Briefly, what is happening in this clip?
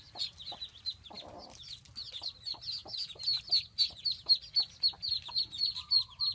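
Ducklings peeping continuously, in a fast, high-pitched stream, with a hen clucking now and then.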